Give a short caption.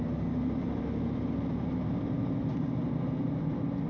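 Mercedes-Benz Conecto NGT city bus heard from inside while driving: its OM936G six-cylinder CNG engine and Voith DIWA automatic gearbox running, the engine note rising and falling as the bus speeds up and slows.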